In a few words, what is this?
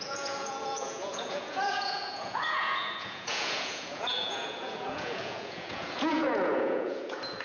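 buzzer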